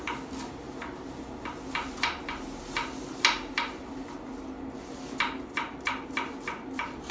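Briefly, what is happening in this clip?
Kitchen knife chopping red onion on a wooden cutting board.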